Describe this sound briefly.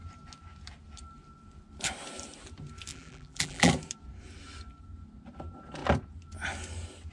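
Hands working at electrical connectors and wiring with a small hand tool: scattered rustling, small plastic and metal rattles and light clicks.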